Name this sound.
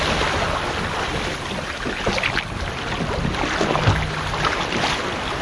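sailboat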